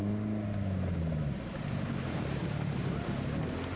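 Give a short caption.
Modified off-road 4x4's engine revving up and down over and over as it crawls over rocks.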